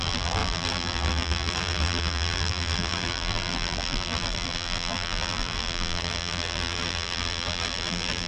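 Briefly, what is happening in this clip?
Muddy rainwater pouring down a roadside slope and rushing across the road: a steady rush of falling water.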